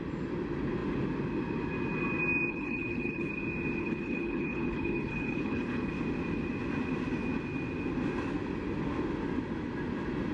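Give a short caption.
CSX coal train rolling past, its cars rumbling steadily over the rails.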